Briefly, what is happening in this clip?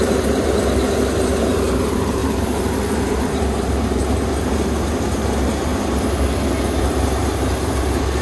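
Kubota ER470 combine harvester running as it harvests rice.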